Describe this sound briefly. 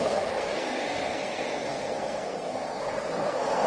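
Small waves breaking and washing up a sandy beach.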